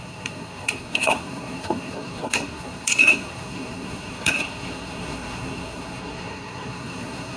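A spoon stirring a thick mixture of sliced onions and honey in a glass jar, clinking against the glass about six times in the first half, with a short ring after some of the clinks.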